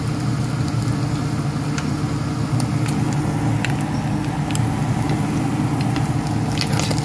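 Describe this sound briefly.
Chicken pieces frying in a nonstick pan.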